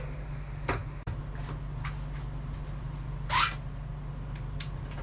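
A steady low hum with a few short clicks and knocks of gear being handled, and a brief swishing rustle about three and a half seconds in.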